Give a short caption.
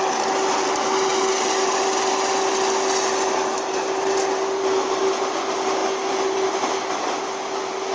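Galotrax 300 tracked forestry mulcher running with its rotor head grinding brush and branches.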